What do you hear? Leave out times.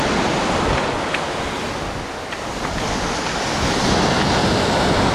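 Ocean surf washing among shoreline rocks, with heavy wind rumble on the microphone and a few faint clicks.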